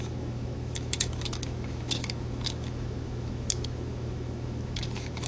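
Scattered light clicks and taps of a small HO-scale diecast model truck being handled and turned in the fingers, over a steady low hum.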